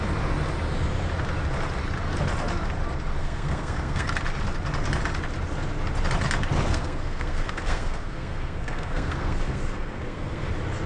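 Steady low rumble of a running vehicle, with a few faint knocks and rattles on top.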